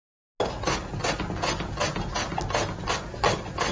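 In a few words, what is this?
vegetable slicer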